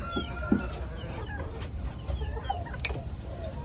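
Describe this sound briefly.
A flock of backyard hens clucking.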